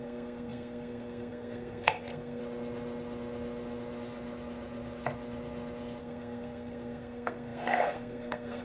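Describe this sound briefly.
Kitchen knife working a boiled sweet potato on a wooden cutting board: a few scattered light knocks and taps.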